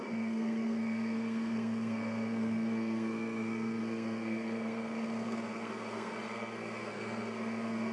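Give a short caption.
Kirby Sentria G10D upright vacuum cleaner running on carpet as it is pushed back and forth: a steady motor hum with a thin high whine.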